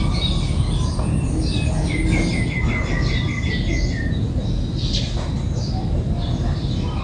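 Small birds chirping and calling, several overlapping, with a quick run of repeated notes about one and a half seconds in, over a steady low rumble of background noise.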